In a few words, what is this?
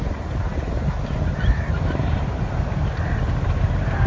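crow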